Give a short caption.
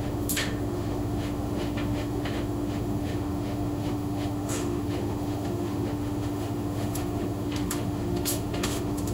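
Typing and clicking on a System76 Oryx Pro laptop's keyboard.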